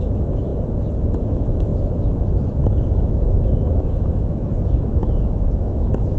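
Outdoor ambience: a steady low rumble, with faint scattered taps and a few short, high chirps.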